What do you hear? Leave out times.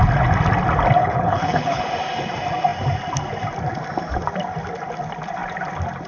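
Scuba regulator breathing heard underwater.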